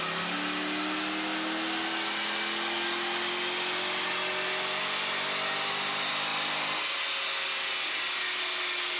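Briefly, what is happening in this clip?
Chevrolet Corvette's V8 pulling on a chassis dynamometer under load, with a loud rushing from the spinning tyre and rollers.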